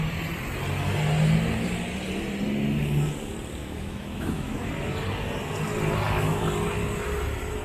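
Street traffic: car engines running and passing close by, with a steady engine tone coming in about halfway through.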